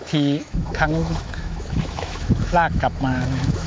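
Water sloshing and swishing as a bamboo-poled mesh drag net is pulled through knee-deep muddy water, with a low rumble setting in just under a second in.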